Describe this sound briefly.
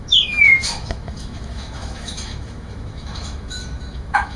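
African grey parrot whistling.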